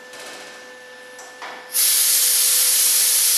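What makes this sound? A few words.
welding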